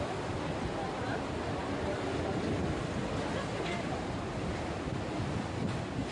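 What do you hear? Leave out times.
Sea surf breaking on the rocks below a cliff: a steady rushing wash of waves, with wind buffeting the microphone.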